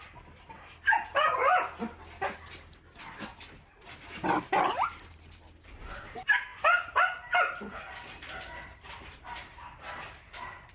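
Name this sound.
dog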